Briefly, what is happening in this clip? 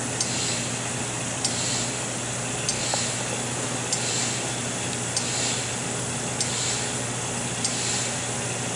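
ATV SRO 702/704 reflow oven running in its cool-down step, lamps off, with nitrogen flowing through the chamber: a steady hum and hiss.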